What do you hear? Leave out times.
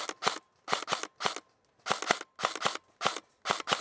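Airsoft electric guns firing.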